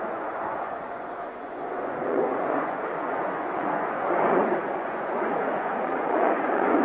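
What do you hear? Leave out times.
Distant jet engines of F/A-18 Hornets flying in formation.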